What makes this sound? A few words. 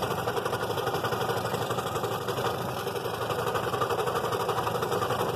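scroll saw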